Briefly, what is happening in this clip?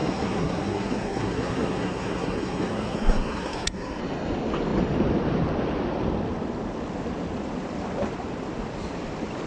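Ocean surf washing steadily around shoreline rocks.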